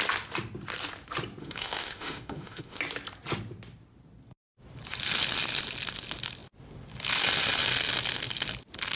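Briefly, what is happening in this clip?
Hands squeezing and tearing crunchy slime.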